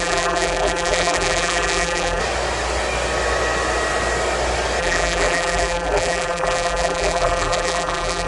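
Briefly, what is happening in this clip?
Handheld hair dryer running steadily, a continuous rush of air with a faint motor whine, blowing wet acrylic paint across a canvas.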